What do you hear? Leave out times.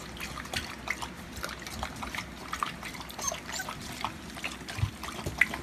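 Alaskan malamute puppies scuffling and play-wrestling.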